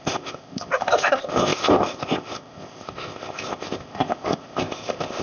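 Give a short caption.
Clothes and a fabric backpack rustling and bumping as clothes are stuffed into its pocket by hand, with irregular soft knocks close to the microphone.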